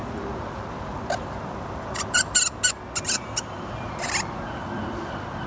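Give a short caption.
Ring-tailed lemurs squeaking during a fight.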